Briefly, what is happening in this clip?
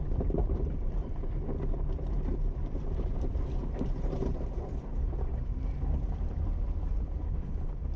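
Jeep driving slowly over a rough dirt and gravel trail: a steady low engine and drivetrain hum, with tyres crunching and scattered small knocks and rattles.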